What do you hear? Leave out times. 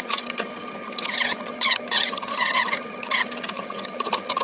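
Steel strap being rolled into a ring through a vise-mounted roller made of two timing-belt tensioner pulleys and a turned barbell end: irregular squeaks and short chirps with sharp metal clicks and taps as the band is worked through the rollers. A faint steady hum runs underneath.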